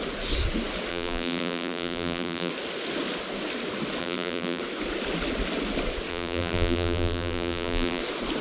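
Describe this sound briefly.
Steady rush of a fast-running creek.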